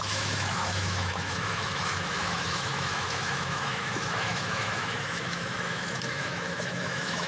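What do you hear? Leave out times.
Handheld shower sprayer running steadily, water spraying through wet hair and splashing into a salon shampoo basin while fingers work the hair.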